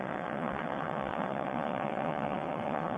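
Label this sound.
paramotor engine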